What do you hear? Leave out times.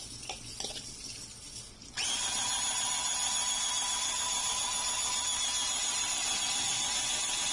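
Handheld electric dish-scrubbing brush whining steadily as its brush head spins against a bowl.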